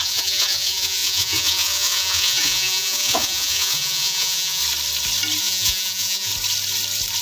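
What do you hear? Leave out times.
Sliced onions sizzling in hot oil and ghee in an aluminium pot.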